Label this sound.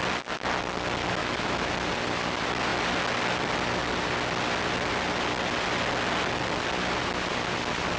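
radio static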